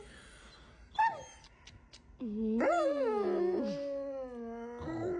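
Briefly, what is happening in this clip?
Doberman howling and yelping in protest: long, drawn-out, wavering calls with sharp yelps that jump up in pitch, three of them in all, the sound of the dog getting mad at being pretend-eaten.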